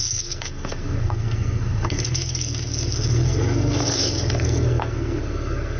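A car engine running low as the car rolls slowly, with crackling and several sharp cracks as objects break under its tyres; the clearest crack comes about four and a half seconds in.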